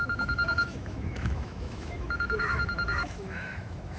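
Crows cawing about four times. A high, rapidly pulsing trill sounds twice, each time for about a second.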